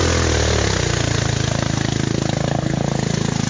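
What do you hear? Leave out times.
ATV engine running under way on a muddy trail, its pitch rising and falling as the throttle opens and closes.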